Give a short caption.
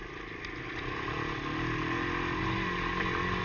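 Dirt bike engine running while riding a trail, heard from a camera on the bike, its revs wavering up and down.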